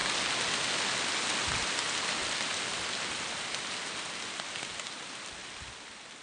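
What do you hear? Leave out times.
Steady rain.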